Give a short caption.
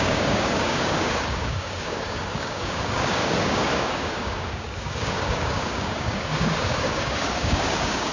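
Lake waves breaking over fallen trees and washing up a sandy beach.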